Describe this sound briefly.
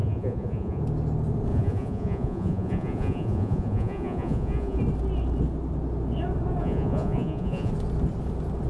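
Low engine and road rumble inside a Nishitetsu city bus on the move.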